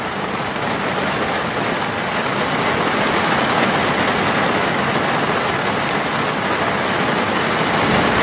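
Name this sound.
rain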